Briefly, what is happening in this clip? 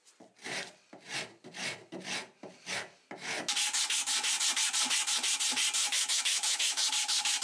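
Hand rasp and file shaping a wooden hammer handle in quick back-and-forth strokes.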